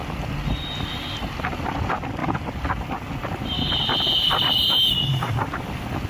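Steady road and wind noise from a moving vehicle, with some rattling. A high-pitched double tone sounds briefly about a second in, then louder and longer from about four to five seconds in.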